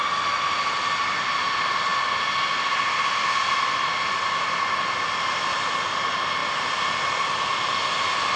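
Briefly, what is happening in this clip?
B-52 Stratofortress's eight turbofan jet engines running at taxi power as the bomber taxis: a steady high whine over a rushing hiss.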